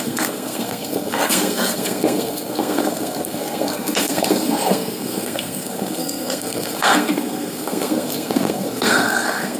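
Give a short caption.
Spatula stirring a thick mutton korma in a cooking pan: scattered knocks and scrapes of the spatula against the pan.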